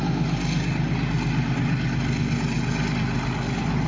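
Diesel freight locomotive engine running steadily while hauling a double-stack container train, a continuous low drone.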